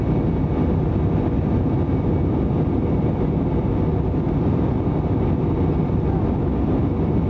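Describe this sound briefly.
Steady cabin noise of an Airbus A321 on descent, heard from a window seat over the wing: a constant rush of engine and airflow with a faint steady whine.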